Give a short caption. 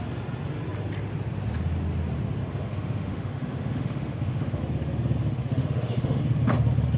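Motor vehicle engines running close by in street traffic, under indistinct voices.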